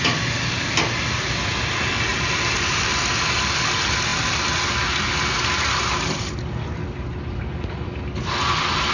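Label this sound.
washing machine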